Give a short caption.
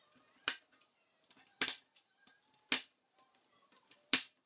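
Plastic K'NEX rods, connectors and panels clicking as they are snapped together and set down on a tabletop.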